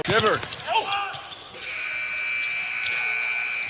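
Basketball game broadcast audio of court and arena sound, with brief voices in the first second. A steady high-pitched tone comes in a little before halfway and holds to the end.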